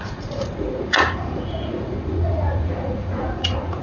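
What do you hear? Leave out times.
Close-miked eating sounds: wet chewing and small mouth clicks while biting meat from pepper soup eaten by hand.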